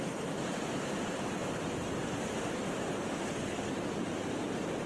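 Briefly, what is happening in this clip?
Sea surf washing steadily against a rocky shoreline, with some wind buffeting the microphone.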